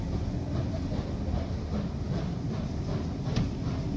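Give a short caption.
Heritage passenger carriages rolling past on steel wheels.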